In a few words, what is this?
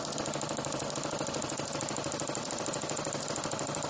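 spangle machine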